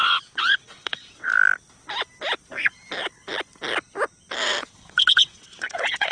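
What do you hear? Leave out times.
Amazon parrots in an aviary calling: a string of short, separate squawks and chirps, some rising and falling in pitch.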